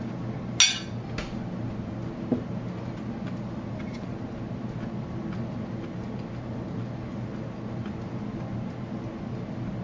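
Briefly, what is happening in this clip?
Chopsticks and a fork clinking against dishes as food is served and eaten: about six sharp clinks spread out.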